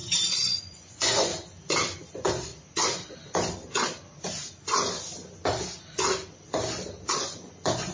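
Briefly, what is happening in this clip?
Metal spoon scraping and clinking against a metal kadai while rice flour is added and dry-roasted.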